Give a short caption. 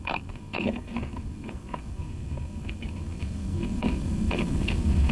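Treecreeper and woodpecker sounds.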